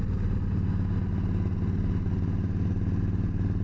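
Yamaha V Star 1300's V-twin engine running steadily at cruising speed on the open road, an even, unchanging drone.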